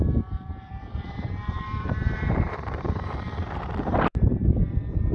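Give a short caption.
Engine of an RC model airplane running overhead in two passes.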